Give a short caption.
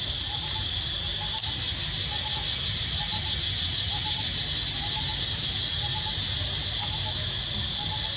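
Steady high-pitched insect chorus.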